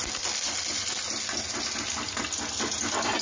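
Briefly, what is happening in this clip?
Fish pieces frying in hot oil in a wok, a steady sizzle and crackle, with a few sharp clicks here and there.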